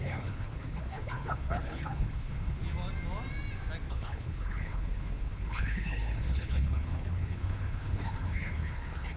Shuangcheng St., Taipei City - Night in the park
Night in the park, Traffic Sound, Kids game noise, Voice chat among high school students
Please turn up the volume a little.
Binaural recordings, Zoom 4n+ Soundman OKM II